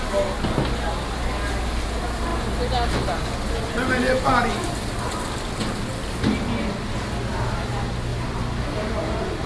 義成黃昏市場, Taiping Dist., Taichung City - dusk market
in the dusk market, Traffic sound, vendors peddling, Binaural recordings, Sony PCM D100+ Soundman OKM II